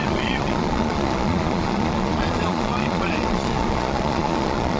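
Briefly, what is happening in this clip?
Steady engine drone and tyre and road noise heard inside a car's cabin cruising at highway speed.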